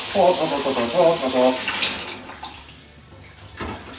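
Hot water from a kitchen mixer tap running into a steel saucepan and stainless sink as a cloth straining bag is rinsed under it. The flow stops about halfway through, and there is a short knock just before the end.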